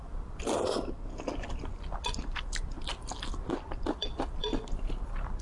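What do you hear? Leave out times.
Close-miked eating of noodles: slurping strands in with several louder slurps, and chewing with many small wet mouth clicks.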